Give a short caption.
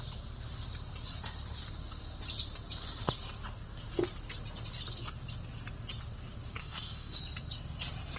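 A steady, high-pitched chorus of insects, unbroken throughout, with a few short bird chirps scattered through it.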